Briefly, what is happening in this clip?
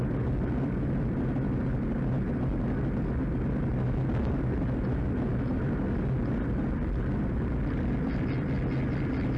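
Steady wind rumble on a bike-mounted camera's microphone while riding at speed, with the hum of tyres on asphalt underneath.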